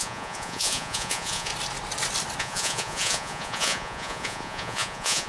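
A paper envelope being torn open and handled: irregular crisp rips and rustles, coming in small clusters, the sharpest ones near the end.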